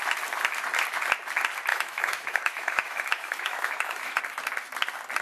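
Audience applauding: many people's hand claps running together in a dense, steady patter.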